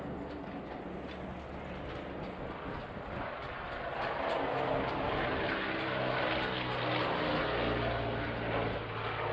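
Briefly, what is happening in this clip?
Propeller-driven water-scooping firefighting aircraft flying overhead.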